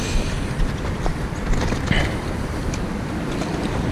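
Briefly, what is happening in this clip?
Wind buffeting a body-worn camera's microphone: a steady low rumble, with a few faint ticks and rustles from hands and clothing.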